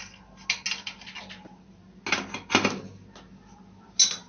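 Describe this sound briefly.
Steel hand tools and bicycle parts clinking and clanking: a hex key and ring spanners knocked, set down and worked on the suspension fork and handlebar stem, in sharp irregular clinks.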